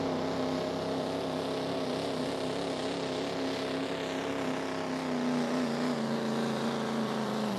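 Ford Super Duty pickup's turbo-diesel engine running flat out, pulling a sled. The engine note holds steady, then slowly drops in pitch over the last few seconds as the sled drags the engine down.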